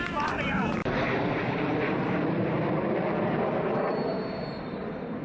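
Players shouting on a football pitch, breaking off suddenly about half a second in; then a steady rumble of wind on the microphone with faint distant voices.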